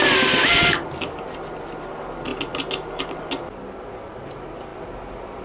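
Cordless drill-driver backing out a screw: its motor whines for about a second with a shifting pitch, then cuts off suddenly. A scatter of light clicks and taps follows over the next few seconds.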